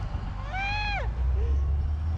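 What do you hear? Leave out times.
A parasail boat's engine runs steadily.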